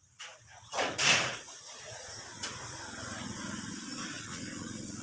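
A short, loud knock and scrape about a second in, from a gypsum ceiling board being handled against the light-steel ceiling frame. Then a motorcycle engine running steadily and slowly getting louder, with a sharp click near the end.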